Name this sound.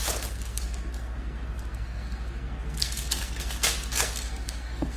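card pack wrapper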